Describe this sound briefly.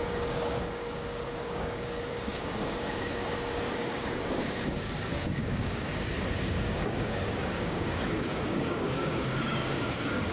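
GWR steam locomotives at the platform, hissing steam loudly and steadily.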